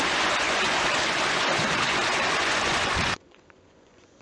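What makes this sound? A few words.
stream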